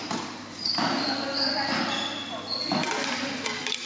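Tennis balls being struck by rackets and bouncing on a hard indoor court, echoing in a large hall. There are several sharp hits close together about three seconds in.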